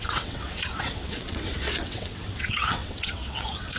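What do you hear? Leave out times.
Freezer frost being bitten and chewed close to the microphone: a run of irregular crunches.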